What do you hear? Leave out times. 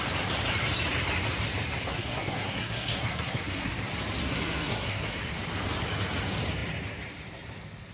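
Freight train hauled by a Class 66 diesel locomotive passing close by at speed: the engine's approach builds into a long, steady rumble of box wagons rolling over the rails, with repeated wheel clacks over the joints.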